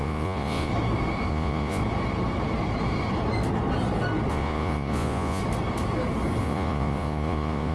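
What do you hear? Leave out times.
Cabin running noise of a JR East E233 series electric train's motor car: a steady rumble of the wheels on the rails, with occasional sharp clicks.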